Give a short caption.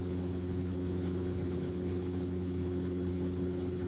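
Cabin drone of a De Havilland Canada Dash 8 Q400's turboprop engines and six-blade propellers in the climb after takeoff: a steady low hum made of several steady tones, with a faint high whine above it.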